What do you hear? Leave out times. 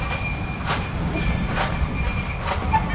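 Extremely heavy electrically driven metal hangar doors moving along their floor rails.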